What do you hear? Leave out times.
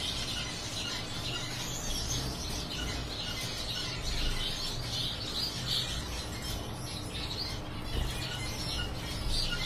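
Caged zebra finches calling.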